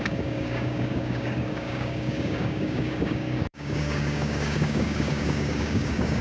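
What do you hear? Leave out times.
Johnson 25 hp outboard motor running steadily under way, with wind buffeting the microphone.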